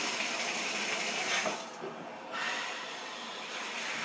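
Shower water spraying from a large round rain-style showerhead (Bidet4me MSH10) and splashing onto the tub, a steady hiss. The high part of the hiss briefly dulls about two seconds in, then comes back.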